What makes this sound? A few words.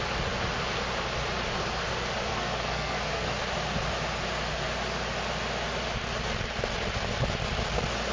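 hiss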